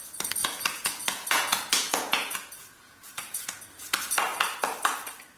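Hands patting soft maize-flour dough flat into a makki roti: a quick run of soft slaps with light clinks, in two spells with a short pause about halfway.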